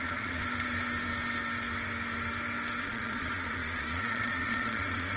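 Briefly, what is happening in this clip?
Snowmobile engine running steadily at trail speed.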